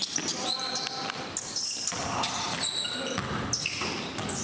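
Live basketball play in a gym: the ball bouncing on the court, sneakers squeaking on the floor and players' shouts, all echoing in the hall.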